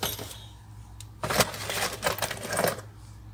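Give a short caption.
Small metal jewelry pins clinking and rattling together as they are picked out of a box by hand.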